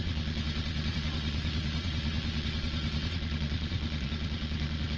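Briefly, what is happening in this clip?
Engine of a handlebar-steered motor vehicle idling steadily close by, an even rapid chugging that stays level throughout.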